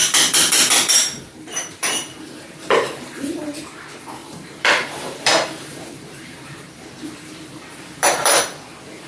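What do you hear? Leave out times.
Metal clattering and rapid tapping, in repeated short bursts, as metal parts and tools are handled.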